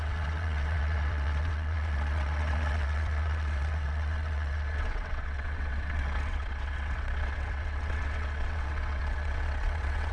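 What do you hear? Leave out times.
Racing kart engine running hard, heard close up from onboard the kart, its note dropping and climbing as the kart slows for corners and accelerates out. A steady rushing noise runs beneath it.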